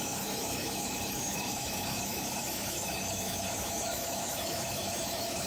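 Excavator-mounted hydraulic rock drill, the FINE Breaker EX-Drill 300, driving its drill rod into rock, a loud, steady, very rapid hammering with no letup.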